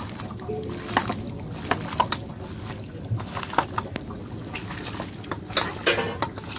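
Hands squishing and kneading raw meat, potatoes and sliced onions with spice paste in a steel bowl: irregular wet squelches and small clicks.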